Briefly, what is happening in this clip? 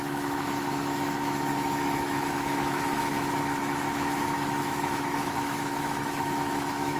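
Outboard motor running steadily at speed, with the hiss of water rushing past.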